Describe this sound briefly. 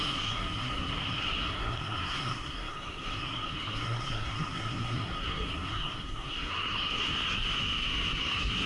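Wind rushing over a head-mounted action camera while descending a groomed ski run, mixed with the hiss and scrape of edges sliding on packed snow.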